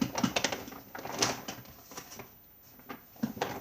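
Hands handling a crocheted piece and its tools on a table: a run of light clicks and rustles in the first second and a half, a sharper click partway through, and a few more near the end.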